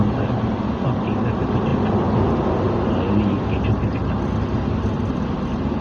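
Steady rumble of a moving vehicle, road and engine noise.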